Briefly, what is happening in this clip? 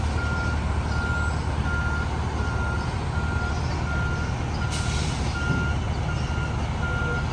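A backup alarm beeps at an even, regular pace over the steady low running of diesel engines as a semi-truck reverses.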